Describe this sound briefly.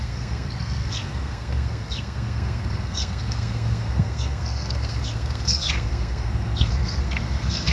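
Small birds chirping repeatedly around a backyard water basin, short high chirps throughout with denser bursts a few times. A steady low rumble runs underneath.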